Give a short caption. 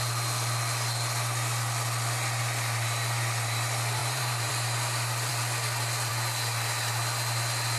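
Belt-driven 3D-printed two-stage regenerative supercharger, spun by an electric motor, running steadily at speed.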